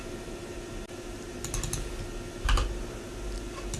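Computer keyboard keystrokes while editing code: a quick run of several key presses, then one louder keystroke about a second later.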